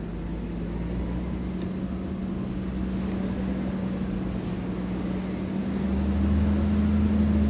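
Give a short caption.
Toyota Prado four-wheel drive running along a dirt track: a steady engine drone over tyre and road rumble.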